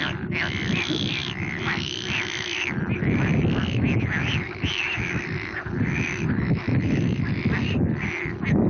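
Frogs calling from a pond in a chorus of many short, overlapping croaks, repeating throughout, over a steady low rumble.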